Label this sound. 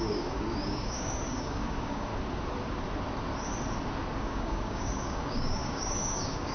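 bird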